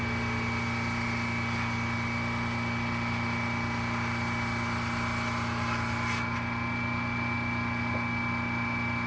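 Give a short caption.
Belt-driven Frick circular sawmill running steadily, its big saw blade and drive pulleys spinning with a constant low hum and a high whine.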